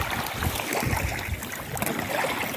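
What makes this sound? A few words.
wind and waves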